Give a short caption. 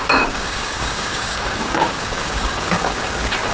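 Kitchen utensils and cookware knocking and clinking as a spoon, pan and oil bottle are handled, with a steady low hiss underneath.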